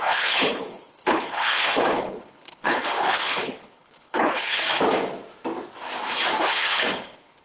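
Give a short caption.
Taylor Tools No. 5½ jack plane taking shavings off a riff-sawn white oak board.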